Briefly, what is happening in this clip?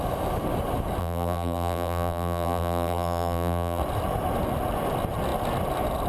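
Steady rush of wind and road noise on a bicycle-mounted action camera's microphone while riding at speed on a paved road.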